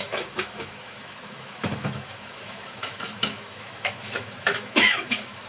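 Scattered clicks and clinks of steel kitchen utensils and containers being handled, with a dull knock about one and a half seconds in, over a steady low hum.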